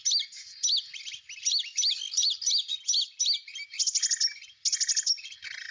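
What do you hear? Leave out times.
Sogon bird calls in rapid, unbroken chirps: the recorded lure call played from an MP3 player to draw spiderhunters down to a sticky rod.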